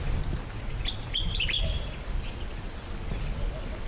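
Small birds chirping: a quick cluster of short, high chirps about half a second in and a few more near the end, over a steady low rumble.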